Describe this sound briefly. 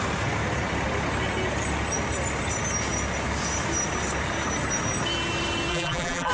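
Road traffic of trucks and cars running steadily.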